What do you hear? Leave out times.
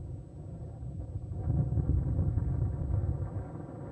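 Crowd murmur at a cricket ground heard through an old television broadcast.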